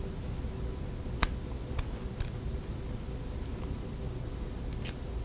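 Small sharp clicks from a plastic spudger prying the display cable connectors off an iPhone 3G/3GS logic board: three clicks in quick succession about one and a half seconds in, the first the loudest, and one more near the end, over faint room tone.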